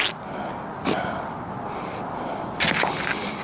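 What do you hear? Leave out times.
Pine pieces being handled and fitted together on a workbench.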